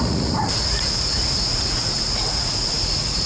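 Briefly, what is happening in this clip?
Insects chirring steadily in a high-pitched continuous drone over faint low ambient noise.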